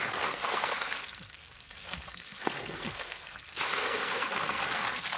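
Bucketfuls of muddy water poured into a plastic crate, splashing and draining through its slotted sides as the mud is washed off fish caught in the crate. There are two pours: one at the start, and another starting about three and a half seconds in.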